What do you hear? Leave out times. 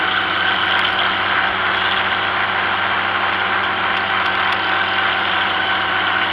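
Vintage farm tractor's engine running steadily at road speed, heard from on board the tractor.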